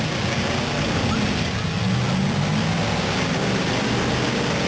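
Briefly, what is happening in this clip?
The engines of several demolition derby cars running and revving together in a steady, loud din.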